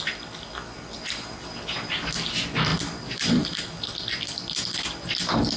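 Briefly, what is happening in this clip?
Two young kittens eating soft weaning food from bowls: faint, quick, irregular smacking and lapping clicks of their tongues and jaws.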